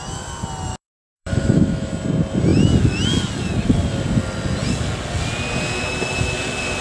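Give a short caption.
Multiplex FunCub RC model plane's electric motor and propeller whining, the pitch rising and falling with the throttle, over heavy wind rumble on the microphone.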